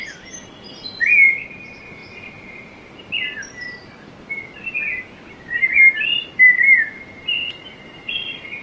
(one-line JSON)
{"title": "Lithuania, Sirutenai, forest, early spring", "date": "2011-04-02 17:40:00", "description": "forest in early spring", "latitude": "55.55", "longitude": "25.63", "altitude": "146", "timezone": "Europe/Vilnius"}